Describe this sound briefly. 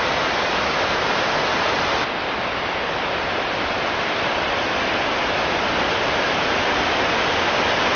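Steady rushing of a rain-swollen mountain stream's cascades.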